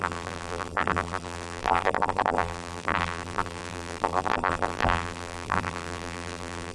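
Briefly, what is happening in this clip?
Test blocks clicking and clattering as they are picked off one board and dropped into the slots of another, in quick irregular clusters of light knocks.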